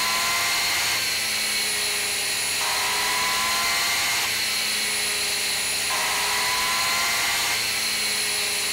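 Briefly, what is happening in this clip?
RC car's brushless motor and drivetrain spinning the rollers of a chassis dyno.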